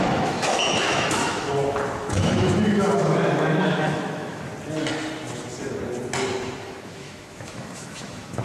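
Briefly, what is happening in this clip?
Badminton rally: sharp racket strikes on the shuttlecock, brief shoe squeaks on the hall floor and players' calls, all echoing in a large sports hall.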